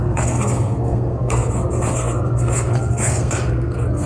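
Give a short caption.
Cats playing: scattered short scratches and scuffs, about a dozen, from claws and paws on a surface or toy.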